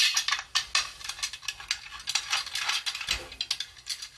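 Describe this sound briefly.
A stainless steel hip flask being handled.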